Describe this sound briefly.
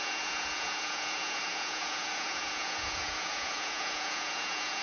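Handheld hair dryer running steadily, a continuous rush of air with a faint high whine over it.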